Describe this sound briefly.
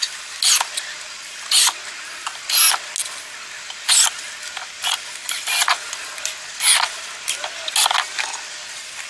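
A dozen or so short clicks, taps and scrapes of screws and a screwdriver being handled while a woofer is fastened into a small subwoofer cabinet, spread unevenly with quiet gaps between.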